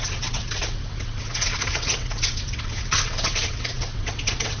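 Foil wrapper of a 2015 Bowman baseball card pack crinkling and tearing as it is pulled open by hand, a continuous crackle with one sharper crackle about three seconds in.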